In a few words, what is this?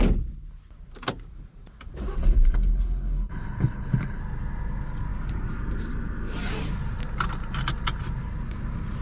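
car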